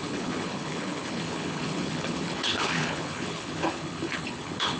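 Sauce simmering and bubbling steadily in a wok while a spatula stirs it. From about two and a half seconds in, the spatula knocks and clinks against the wok several times.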